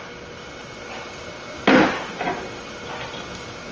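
Mostly quiet, with one sharp click nearly two seconds in and a fainter knock about half a second later: a metal alligator clip and battery cable being handled at a car battery's negative terminal.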